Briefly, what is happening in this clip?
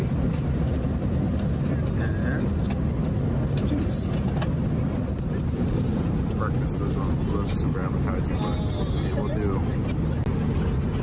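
Steady low rumble of an Airbus A330neo's cabin in flight, engine and airflow noise, with faint voices now and then.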